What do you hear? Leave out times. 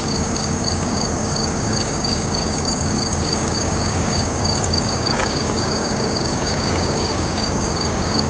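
Crickets chirping in the grass: a steady, rapid, evenly pulsed high chirping that keeps up throughout, over a continuous high trill.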